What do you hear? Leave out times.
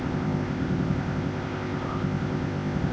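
Steady cabin noise inside a Boeing 777-300ER airliner: a low rumble from its GE90-115B jet engines and airflow, even and unchanging.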